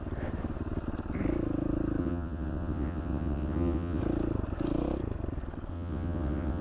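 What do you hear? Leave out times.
KTM 350 XC-F four-stroke single-cylinder dirt bike engine heard from the rider's seat, revving up and down repeatedly while riding.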